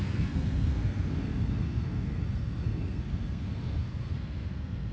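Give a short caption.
Jet airliner engines.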